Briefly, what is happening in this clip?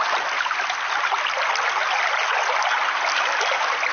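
Shallow river water running over stones and riffles: a steady rushing with many small splashes and trickles.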